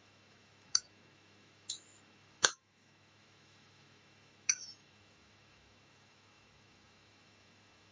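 Metal fork clinking against a plate five times as it cuts into and picks up humita. Each clink is short and sharp with a brief ring, and the last is the loudest.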